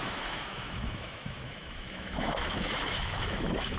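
Small waves lapping on a pebble shore, with water splashing and gurgling close to the microphone from about two seconds in as it reaches the surface.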